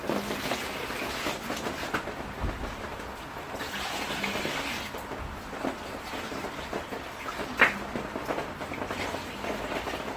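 Liquid poured from a plastic bucket onto the soil of potted plants, splashing and trickling, stronger in a couple of stretches. One sharp knock about seven and a half seconds in.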